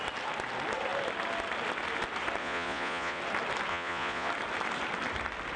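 Audience applauding steadily in a theatre hall, a dense patter of many hands clapping.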